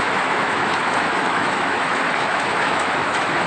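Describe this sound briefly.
Steady rain falling: an even hiss with scattered small drop ticks.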